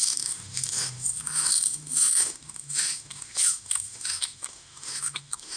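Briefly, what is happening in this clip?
Lay's potato chips being bitten and chewed, a continuous run of irregular, crisp crunches.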